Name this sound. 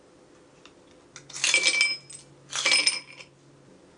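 ice cubes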